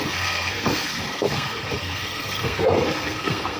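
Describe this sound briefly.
Chopped onions and tomatoes frying in a metal kadai with a steady sizzle. A metal spoon stirs and scrapes them in several short bouts, with a few sharp clicks of the spoon against the pan.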